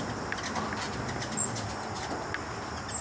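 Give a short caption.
Hummingbirds chipping and chittering around nectar feeders: short, high, sharp calls scattered throughout, some in quick runs of several. A steady high-pitched insect drone runs underneath.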